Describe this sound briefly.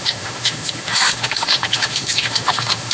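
Close-miked chewing of soft rice food, with scattered sharp clicks and taps of a spoon and chopsticks against a bowl and a plastic takeout tray.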